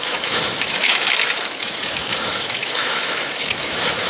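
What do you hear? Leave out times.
Riding noise of a recumbent bicycle on the road, picked up by an earpiece microphone worn by the rider: a steady rushing hiss of wind and tyres, with scattered small clicks and rustles.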